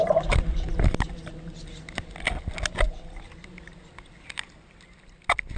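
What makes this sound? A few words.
water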